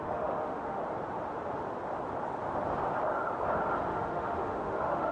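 Blizzard wind blowing hard and steadily, a deep rushing noise with a faint high whistle that comes and goes from about halfway through.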